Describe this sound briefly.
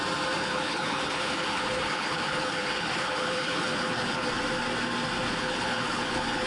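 Drill press running steadily, its bit drilling into a small wooden block held in a clamped jig.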